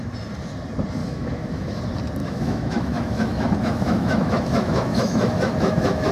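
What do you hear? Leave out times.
LNER Peppercorn A1 class three-cylinder steam locomotive 60163 Tornado approaching and passing close by with its train, a rapid, regular beat of exhaust and wheel noise growing steadily louder as it nears.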